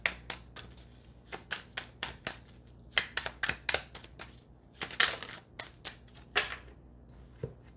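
A tarot deck being shuffled by hand: a run of irregular crisp card clicks and riffling rustles, then one sharp tap near the end as a card is laid on the wooden table.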